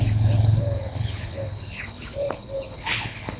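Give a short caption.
Hens foraging.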